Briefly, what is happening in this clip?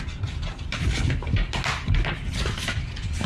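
A square sheet of paper being opened and folded by hand.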